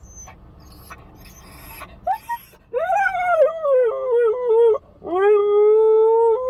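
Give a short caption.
Siberian husky puppy, left alone in a car, howling.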